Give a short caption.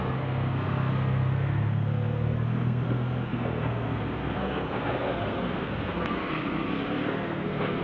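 Busy city street traffic noise with passers-by talking in the background.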